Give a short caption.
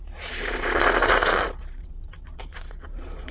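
Close-up eating sounds from a person biting and chewing a grilled shawarma wrap in lavash: small mouth clicks and crunches.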